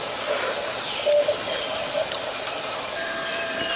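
Woodland ambience: a steady hiss with a few faint, short bird calls, one a little louder about a second in.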